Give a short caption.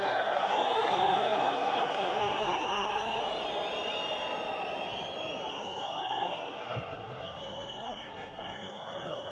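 Football players' shouts and calls on the pitch, ringing around a largely empty stadium.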